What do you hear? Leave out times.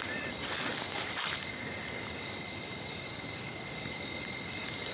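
Steady night chorus of insects, a constant high-pitched trilling on a few fixed pitches.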